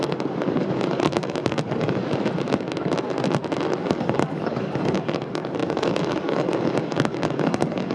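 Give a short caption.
Fireworks going off in a dense, unbroken barrage: many sharp bangs and crackles close together, with no let-up.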